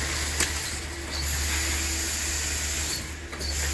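Low, steady rumble of a concrete pump running while concrete is fed through its hose into foundation wall forms, with one sharp knock about half a second in.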